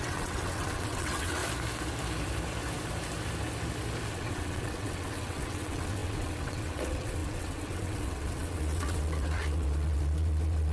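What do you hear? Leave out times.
Fish pieces in black bean and oyster sauce sizzling and bubbling in a hot nonstick wok, with the stove just switched off. Three brief scrapes of the spatula come through, with a low hum underneath.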